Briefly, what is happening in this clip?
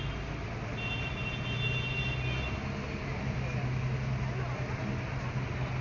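Road vehicle engines running in street traffic: a low, steady engine hum, with voices faintly in the background.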